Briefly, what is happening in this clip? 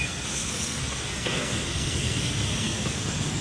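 Assembly-line noise in a power-tool factory: a steady hiss and hum of machinery, with occasional clicks and clatter of parts being handled.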